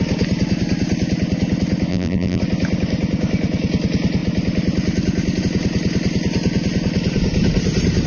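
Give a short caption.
A small engine running steadily with a fast, even pulse that does not change.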